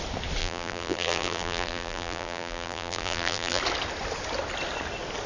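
Fast-flowing river water rushing steadily around a person wading through the current, with brief louder splashes as the legs push through.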